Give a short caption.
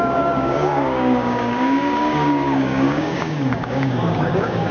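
Legends race cars running, their engines revving up and down over and over as they are driven hard, with some tyre squeal.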